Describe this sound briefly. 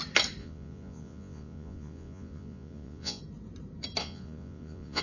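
Light clinks and taps of glassware.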